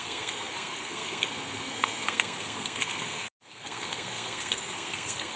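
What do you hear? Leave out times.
Minced pork and chilli curry paste sizzling steadily in hot oil in a wok as it is stir-fried, with scattered small ticks.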